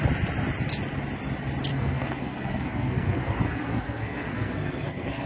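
A motor vehicle engine idling steadily, a low even hum, with a couple of faint clicks about a half and one and a half seconds in.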